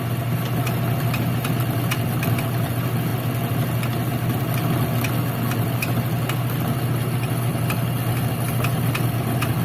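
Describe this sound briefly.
Metal lathe running steadily as the cutting tool takes a turning cut along a steel snowblower shaft, with faint scattered ticks.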